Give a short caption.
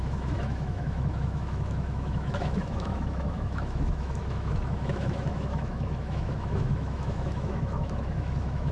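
Wind buffeting the microphone and water slapping against a drifting boat's hull, over a steady low rumble.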